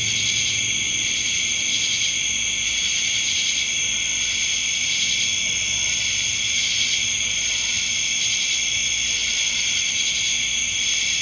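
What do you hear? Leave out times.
Crickets chirping in a steady, high-pitched night chorus, with a faster pulsing trill layered over it.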